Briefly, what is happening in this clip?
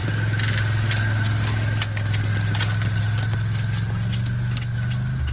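An engine running steadily at one pitch while the ATV timber trailer's hydraulic crane works.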